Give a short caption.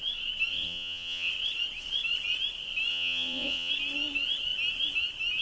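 A dense chorus of spring peepers: many short, high, rising peeps overlapping without a break, with a few lower, longer notes sounding underneath now and then.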